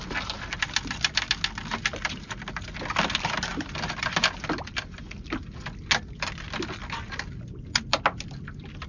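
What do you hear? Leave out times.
Irregular clicks, scrapes and clatters of crabs and crabbing gear being handled on a boat deck, over a steady low rumble.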